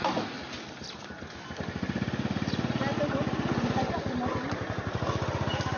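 A small engine idling with a rapid, even putter that comes in about two seconds in and runs on steadily. Faint voices can be heard at the start.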